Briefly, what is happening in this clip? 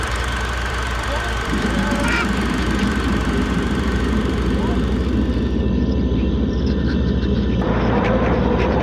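Dense layered horror-film sound collage: a steady low drone under overlapping, warbling voice-like sounds with no clear words.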